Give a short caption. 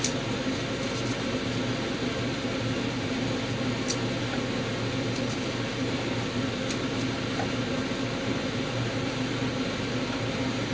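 Steady low machine hum, like a running kitchen fan or appliance, with scattered light clicks and taps of garlic cloves being broken from the bulb and handled on a wooden cutting board.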